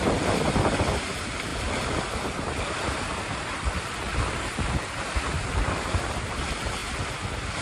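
Wind buffeting the microphone over a steady wash of sea water aboard a sailing boat.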